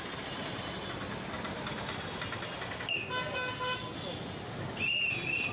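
Busy street noise of traffic and a crowd, with a vehicle horn sounding one steady note for about a second midway and a shorter, wavering high-pitched toot near the end.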